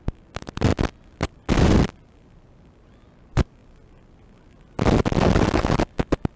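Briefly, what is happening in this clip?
Loud bursts of static hiss in the audio of analog FPV goggles, cutting in and out abruptly over a low steady hiss.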